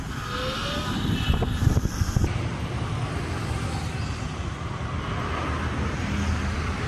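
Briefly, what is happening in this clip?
Road noise from riding an Ultraviolette F77 electric motorcycle: steady wind rumble and tyre and traffic noise, with a few brief rising whines.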